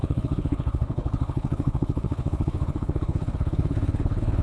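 Motorcycle engine idling with a steady, rapid pulse.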